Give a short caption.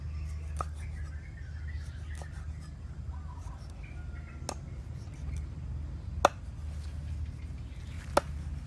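Large kitchen knife chopping eel pieces on a wooden cutting board.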